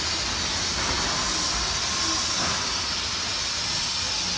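Steady hiss of outdoor noise with no distinct crashes or impacts, and a faint high tone for a second or so in the middle.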